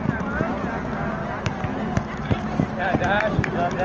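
Soccer players running and playing the ball on artificial turf: scattered footfalls and sharp ball strikes, mostly in the second half, under distant shouting voices.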